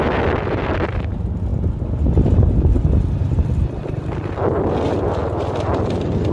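Motorbike riding along a rough dirt path, its engine running with a low rumble under heavy wind buffeting on the microphone. The wind noise cuts off suddenly near the end.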